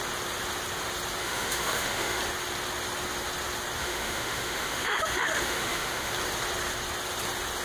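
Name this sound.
ambience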